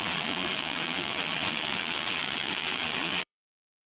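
Wheat threshing machine running steadily while stalks are fed in: a loud, even rush of noise over a low hum. The sound cuts off abruptly about three seconds in.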